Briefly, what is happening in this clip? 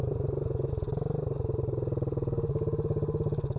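Small dirt bike engine running under way, its pitch rising and falling repeatedly as the throttle is opened and closed, with a couple of deeper drops where it slows.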